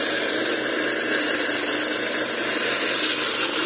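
Walk-behind brush cutter and ground scraper running under load, its Chinese-made 7 HP four-stroke engine driving ten rotary blades that scrape soil and weeds, a steady, dense mechanical noise.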